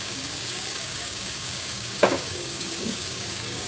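Chicken curry frying in a steel kadai, a steady sizzling hiss just after water and cashew paste have gone in. There is one sharp metal clank about two seconds in.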